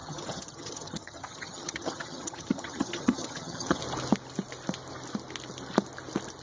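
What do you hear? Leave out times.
Garden hose spraying water in a steady hiss, with frequent irregular splats as a horse mouths and drinks at the stream.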